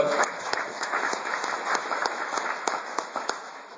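Audience applause: a dense patter of many hands clapping that thins out near the end.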